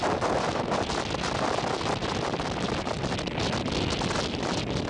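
Strong typhoon wind buffeting the microphone: a steady, heavy rush of noise with rapid, rough flutter and no let-up.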